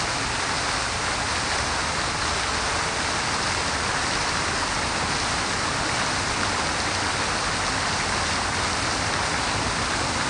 Saint-Germain-l'Auxerrois, Paris, France - Fontaine des Fleuves
Fontaine des Fleuves, place de la Concorde, 75001 Paris
Jacques Hittorff, 1840
26 November 2015, 20:00